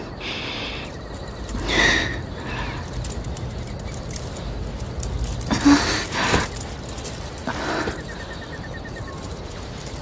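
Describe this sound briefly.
A woman's pained, breathy gasps and whimpers: a few short ones spread out with quiet between.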